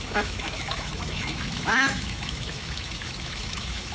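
Small rock waterfall trickling steadily into a garden pond, with short duck calls, a faint one just after the start and a louder one about halfway through.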